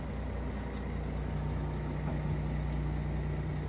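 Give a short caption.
Fishing boat's engine running with a steady low hum, heard from inside the wheelhouse.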